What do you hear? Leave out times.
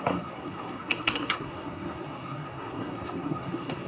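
Handling noise as hands work at hair.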